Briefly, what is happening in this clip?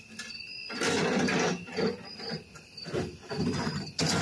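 Wheelbarrow being pushed away over rough ground, rattling and clunking in irregular bursts, with a couple of sharp knocks. Faint insects chirp steadily underneath.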